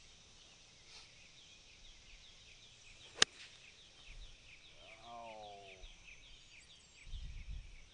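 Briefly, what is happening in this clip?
Sand wedge striking a golf ball off the fairway turf.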